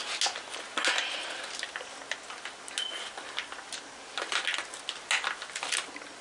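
Hands handling paper and a paper mache figure: scattered light clicks, taps and crinkles at an irregular pace, with a brief squeak about three seconds in.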